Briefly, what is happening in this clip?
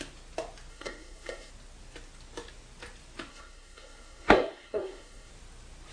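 Metal can of oil finish and a paper shop towel being handled on a wooden workbench: scattered light clicks and knocks.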